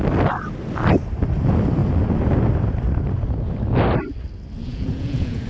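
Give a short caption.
Wind buffeting an action camera's microphone in flight under a tandem paraglider.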